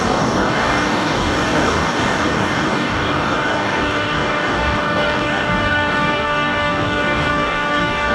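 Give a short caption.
Popwing flying wing's electric motor and propeller whining steadily over rushing wind noise.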